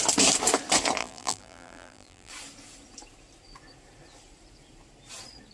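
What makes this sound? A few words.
rustling, bird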